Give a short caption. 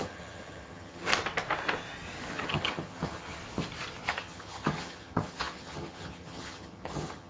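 Glossy protective cover film on a diamond painting canvas crinkling and crackling as a hand peels back a corner and smooths it down again, in irregular rustles and sharp crackles.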